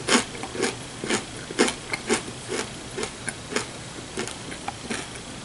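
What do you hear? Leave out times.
A person chewing a kettle-cooked potato chip with the mouth closed.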